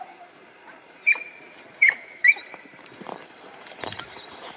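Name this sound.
dog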